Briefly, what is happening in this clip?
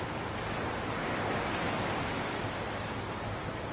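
Surf breaking and washing up a sandy beach: a steady wash of noise that swells and eases slowly.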